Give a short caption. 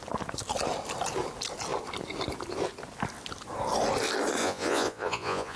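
A person biting into and chewing juicy watermelon flesh: continuous wet, crunchy bites and chewing.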